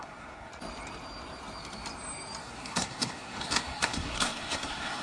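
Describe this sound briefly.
Large-scale garden-railway toy train running on its track.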